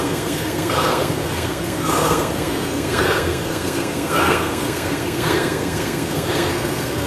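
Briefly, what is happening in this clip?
A man breathing hard through fast alternating dumbbell curls.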